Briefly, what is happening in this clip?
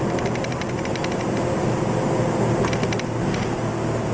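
City bus engine running steadily under way, with road noise, heard from inside the cabin.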